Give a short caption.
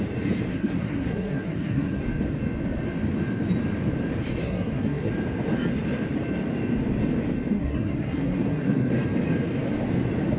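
BNSF freight train's cars rolling past steadily, the wheels rumbling and clicking over the rail joints, with a faint steady high ring from the wheels.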